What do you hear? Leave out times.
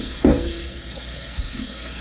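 Tap water running into a metal wok in a stainless steel sink while the wok is rinsed and turned, with several sharp clanks as the wok knocks against the sink, each with a short metallic ring.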